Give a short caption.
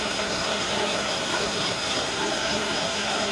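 Electric mixer-grinder motor running at speed, blending watermelon chunks into juice.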